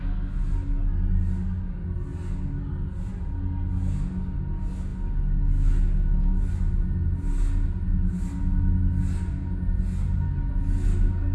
völklingen, völklinger hütte, gebläsehalle
gebläsehalle des weltkulturerbes, hier mit klängen einer permanenten installation von stephan mathieu
soundmap d: social ambiences/ listen to the people - in & outdoor nearfield recordings